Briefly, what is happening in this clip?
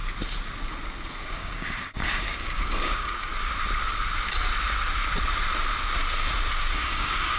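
Snowboards sliding and carving over packed snow: a steady scraping hiss with a few sharp knocks.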